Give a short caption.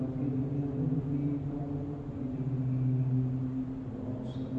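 Male voices chanting in long held notes, the pitch stepping from one held note to the next.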